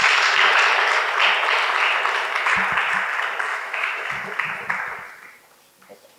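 Audience applauding, the clapping tapering off and dying away about five seconds in.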